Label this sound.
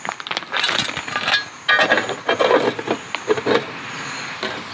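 dishes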